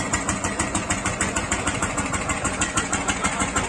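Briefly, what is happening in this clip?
Vintage hot-bulb tractor engines running with a steady, evenly pulsed chug. These are single-cylinder two-stroke engines.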